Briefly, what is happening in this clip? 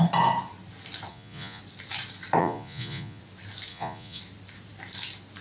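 Hands mixing and squeezing wet, oily maida dough in a stainless steel bowl, with wet squishing and fingers knocking against the metal.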